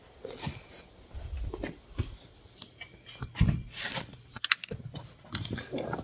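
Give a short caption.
Scattered handling noises: light clicks, knocks and rustles.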